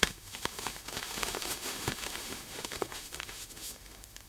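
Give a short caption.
Reformed gym chalk blocks, tinted gray with charcoal, crushed by hand: dry crunching and crumbling as chunks and powder are squeezed and rubbed between the fingers, with several sharp snaps as pieces break apart.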